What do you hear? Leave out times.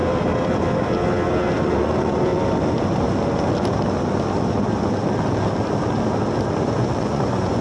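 S1-class racing powerboat at speed, heard from an onboard camera: heavy wind and water rush over the engine.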